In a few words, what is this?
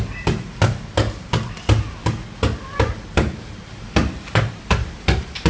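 clicks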